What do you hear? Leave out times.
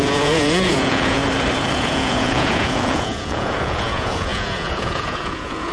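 Yamaha motocross bike engine revving hard as the rider accelerates and shifts, its pitch climbing and dropping again and again. It eases off the throttle a few times.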